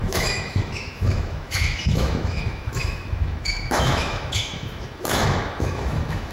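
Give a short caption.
Badminton rally.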